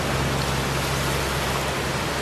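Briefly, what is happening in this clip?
Steady wash of ocean surf on a beach, an even hiss of breaking water.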